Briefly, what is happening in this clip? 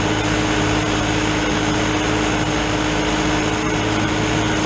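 New Holland TN70 tractor's diesel engine running steadily at working speed, driving a drum mower cutting hay.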